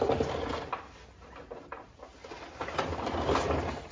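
A mechanic's creeper rolling on a concrete floor in two short stretches, about a second each, with a few light metal clicks.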